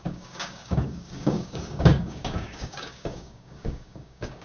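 A series of short knocks and thumps, about two a second, irregular in strength, the loudest about two seconds in.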